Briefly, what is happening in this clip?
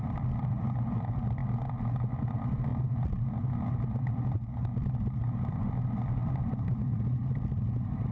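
Steady, loud roar of wind buffeting and tyre rumble on a GoPro mounted on a road racing bicycle moving at race speed, with no breaks.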